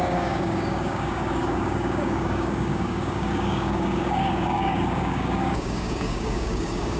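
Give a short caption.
1909 H.K. Porter 2-6-0 narrow gauge steam locomotive running toward the listener, growing louder.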